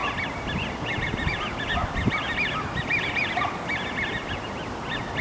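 A flock of waterfowl calling: many short, quick, overlapping calls that thin out and stop shortly before the end, over a low wind rumble.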